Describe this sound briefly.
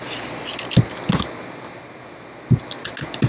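Computer keyboard keys and mouse buttons clicking in short runs.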